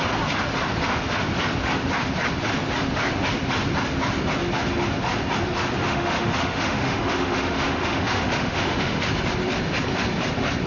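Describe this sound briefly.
Exhaust of NSWGR 36 class steam locomotive 3642 beating in a fast, even rhythm as it works the train, heard from an open carriage window over the rumble of the carriage wheels on the rails.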